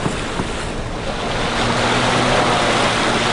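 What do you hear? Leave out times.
Lake water washing and splashing against a rocky shore.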